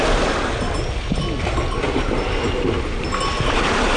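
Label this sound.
waves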